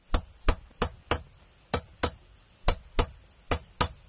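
Hammer driving a concrete nail into a flattened welding rod on a wooden board, punching a hole through the rod. About a dozen sharp metallic strikes, mostly in quick pairs.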